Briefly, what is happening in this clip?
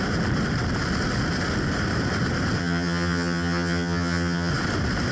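Motorcycle cruising at road speed: a steady, loud rush of wind over the microphone mixed with engine and road noise.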